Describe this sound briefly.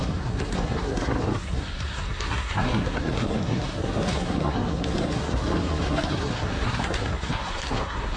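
Heavy wind buffeting on the microphone of a camera riding on a moving fixed-gear bicycle, over tyre rumble and frequent short jolts from a rough path.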